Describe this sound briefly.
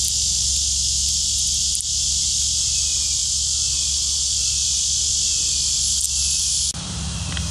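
A steady, high-pitched outdoor insect chorus, with a few faint clicks.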